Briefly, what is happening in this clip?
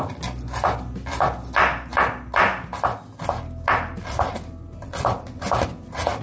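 A large kitchen knife slicing a bitter gourd thin on a wooden cutting board.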